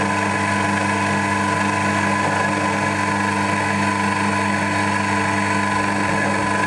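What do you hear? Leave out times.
Small benchtop metal lathe: a few clatters as the chuck is handled.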